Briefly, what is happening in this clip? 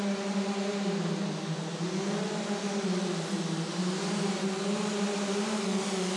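Super stock pulling tractor's turbocharged engine running at high revs under full load, its pitch wavering as it pulls the sled.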